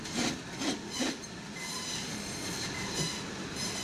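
Meat band saw running, its blade cutting through frozen salmon into steaks, with three short louder bursts in the first second and a half, then an even, steady running noise with a faint whine.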